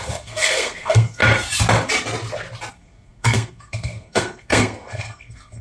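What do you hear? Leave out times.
Metal slotted spoon knocking and scraping against a stainless steel cooking pot as meat is lifted out.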